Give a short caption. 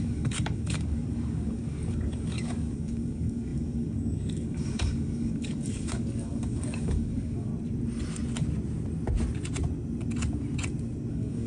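Hoof knife paring a horse's hoof sole and frog: many short, sharp scraping cuts at irregular intervals, over a steady low background rumble.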